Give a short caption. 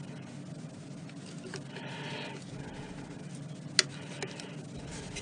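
Hand-held caulking gun squeezing out silicone sealant: a few sharp clicks and knocks from the trigger and handling.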